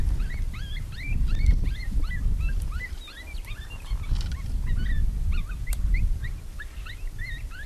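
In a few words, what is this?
coyote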